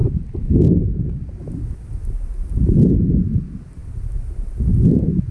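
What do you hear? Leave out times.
Underwater sound on a mask-mounted GoPro while a snorkeler swims through a submerged rock tunnel.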